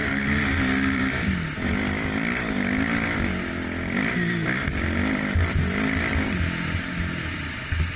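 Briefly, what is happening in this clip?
Quad bike (ATV) engine running under way, revving up and down again and again as it is ridden over a snowy track.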